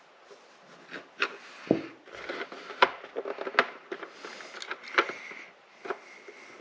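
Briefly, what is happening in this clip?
Plastic end cap and housing of an LED tube light being handled and pushed back together: scattered clicks, taps and plastic scraping.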